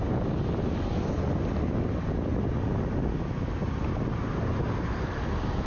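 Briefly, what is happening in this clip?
Riding a Honda motor scooter in traffic: a steady low rush of wind on the microphone and the small engine and tyres running underneath.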